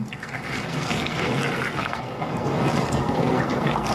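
Milk pouring in a steady stream from a jar into a glass mixing bowl, splashing as the bowl fills.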